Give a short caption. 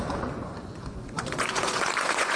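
Tennis rally on an indoor hard court.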